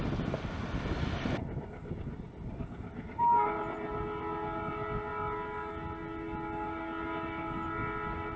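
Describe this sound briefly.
Multi-tone horn of an Indian Railways WDM3A diesel locomotive.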